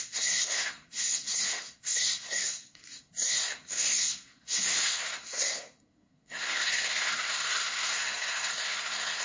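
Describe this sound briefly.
Small geared electric drive motor of a homemade RC mini tractor whining.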